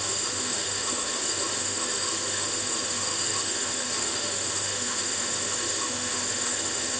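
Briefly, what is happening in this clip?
Metal lathe running under load, a single-point tool cutting the face of a spinning metal flywheel casting: a steady motor hum with the hiss and rasp of the cut.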